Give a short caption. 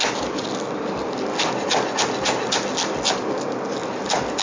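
Chef's knife slicing green onions on a wooden cutting board.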